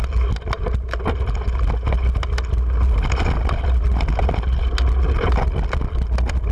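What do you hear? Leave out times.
Mountain bike ridden fast down rocky dirt singletrack, heard through a GoPro: a steady low rumble with frequent knocks and rattles as the bike runs over rocks and ruts.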